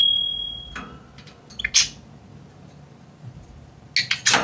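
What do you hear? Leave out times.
Budgerigars chattering and warbling in bursts of rapid chirps, with two short, clear whistled notes and a couple of sharp clicks.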